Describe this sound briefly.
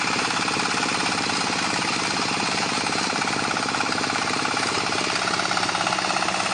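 Small engine of a homemade crawler-tracked trencher running steadily under load while its cutter digs a furrow in sandy soil.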